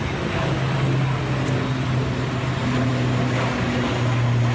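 ATR 72 twin-turboprop climbing out after take-off: a steady low propeller drone over a broad rush of engine noise. Its pitch drops slightly about four seconds in.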